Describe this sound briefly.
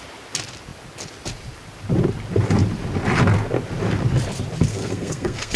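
Wind buffeting a kayak-deck microphone.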